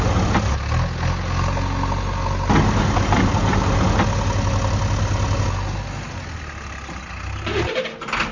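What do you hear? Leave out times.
A heavy vehicle engine running with a steady low rumble.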